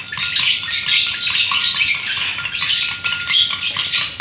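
Small birds chirping continuously, many short calls overlapping, over a faint steady high tone.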